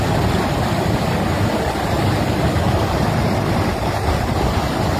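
A swollen river in flood rushing past: a steady, loud, low rushing noise.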